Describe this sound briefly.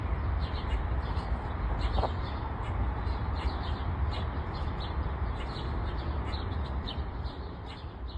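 Small birds chirping over and over in short, quick calls above a steady low rumble of outdoor background noise.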